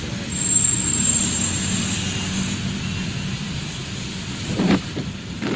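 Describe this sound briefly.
Steady low engine and road rumble inside a car's cabin, driving on wet streets in the rain.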